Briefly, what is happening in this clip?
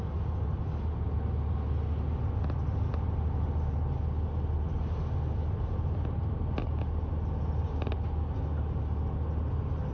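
Small route bus driving along, heard from inside the cabin.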